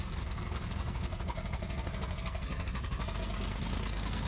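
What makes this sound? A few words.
car engine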